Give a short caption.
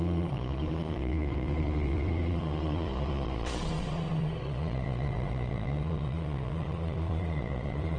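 Mack truck's diesel engine running under way.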